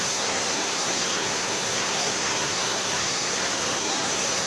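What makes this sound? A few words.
river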